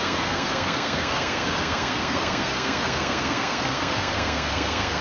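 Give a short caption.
Shallow mountain stream running over rocks and gravel, a steady rush of water.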